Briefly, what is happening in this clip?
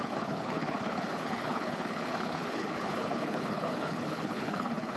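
NH90 Caiman military transport helicopter hovering low, its rotor and turbine noise loud and steady.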